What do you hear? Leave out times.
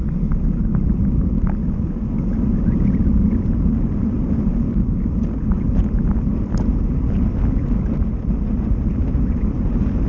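Steady low rumble of wind buffeting the microphone and tyre noise from a road bike being ridden along a paved road, with faint scattered small clicks.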